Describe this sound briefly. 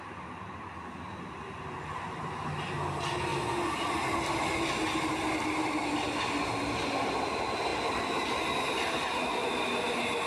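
An Alstom AS-02 metro train arrives at a station and brakes to a stop.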